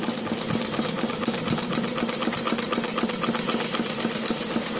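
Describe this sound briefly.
Model entablature steam engine running steadily at speed, its rapid, even exhaust beats and mechanical clatter going on without a break over a steady hiss.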